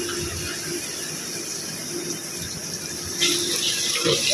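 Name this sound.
sizzling sauce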